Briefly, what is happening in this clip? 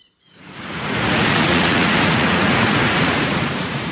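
Birds chirping and singing throughout, with many short, quick calls.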